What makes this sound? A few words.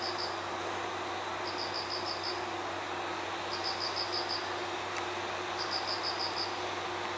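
insect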